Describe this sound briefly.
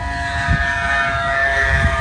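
Radio-controlled Tucano model plane flying past: a steady motor-and-propeller whine whose pitch falls slowly as it passes.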